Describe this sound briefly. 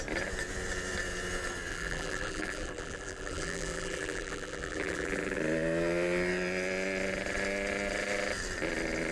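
Yamaha RX King's two-stroke single-cylinder engine under way, heard from the rider's seat: the pitch climbs as it accelerates, several times over, and falls back between climbs as the rider shifts or eases off.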